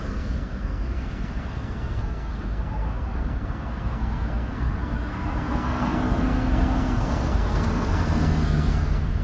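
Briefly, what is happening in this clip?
Street traffic: a steady low rumble of road vehicles.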